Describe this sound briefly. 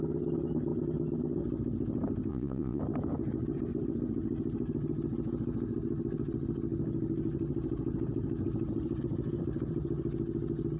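Motorcycle engine running at low, steady revs while the bike rides over a dirt trail.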